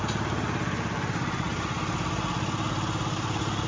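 Motorbike engine running steadily while riding along, a low, evenly pulsing note heard from the saddle.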